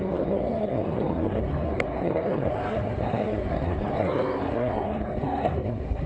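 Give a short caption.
Wind rushing over an action camera's microphone in paraglider flight.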